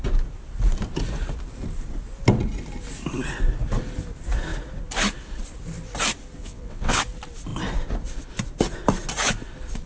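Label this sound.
trowel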